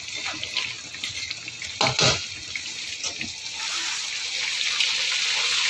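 Shrimp in a soy-sauce gravy bubbling and sizzling in a wok, the hiss growing louder over the last couple of seconds, with a metal spatula knocking against the wok a few times, most sharply about one and a half seconds in.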